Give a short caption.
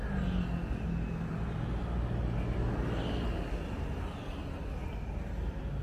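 Street traffic: motor vehicle engines running with a steady low hum, and a few faint high falling squeals over it.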